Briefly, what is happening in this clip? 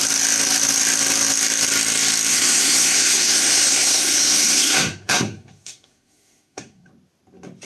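Catpower 4226 cordless impact wrench driving a 10 mm by 150 mm lag screw into a wooden log.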